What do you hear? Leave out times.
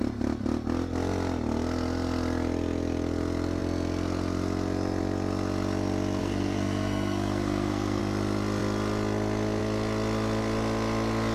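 Linhai 400S Dragonfly ATV's single-cylinder engine running under way through an aftermarket imitation Akrapovic exhaust.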